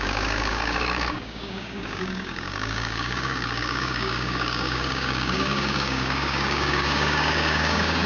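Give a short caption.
Farm tractor diesel engine running under load while driving through deep mud.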